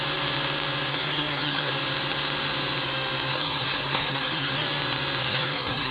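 WLToys V686G quadcopter in flight, heard through its onboard camera: a steady low hum with fainter steady tones above it and a light hiss.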